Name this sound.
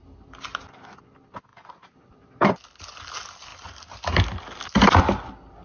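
kitchen knife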